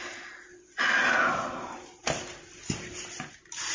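A woman's sigh about a second in: a breathy exhale that fades over about a second. A few faint clicks and a short breathy hiss follow near the end.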